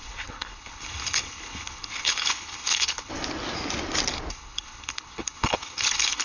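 A fire catching in a small stack of dry twigs: scattered sharp crackles and pops among several short hissing rasps, the loudest rasp about five and a half seconds in.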